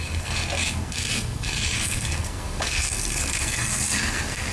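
Merkur 34C closed-comb double-edge safety razor with a Treet Carbon blade cutting stubble through shaving-cream lather. It makes a series of short scraping strokes during the across-the-grain pass.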